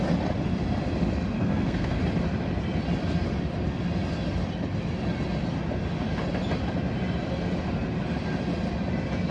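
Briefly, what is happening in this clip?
Freight train of covered grain hopper cars rolling past close by: a steady rumble of steel wheels on the rails, with repeated clicks as the wheels pass over rail joints.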